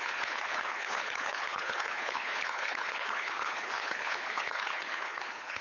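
An audience applauding: steady, dense clapping that dies away near the end.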